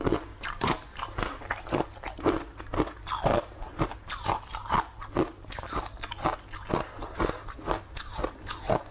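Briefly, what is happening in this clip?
A person biting and chewing blue-coloured ice, a continuous run of crunches and cracks.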